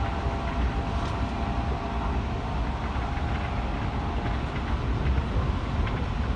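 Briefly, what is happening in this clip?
Keihan 3000 series electric train running at speed, heard from inside the car: a steady rumble of wheels on the rails.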